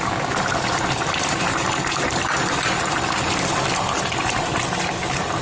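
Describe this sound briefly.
Coconut-milk red curry simmering in a pan: a steady bubbling crackle.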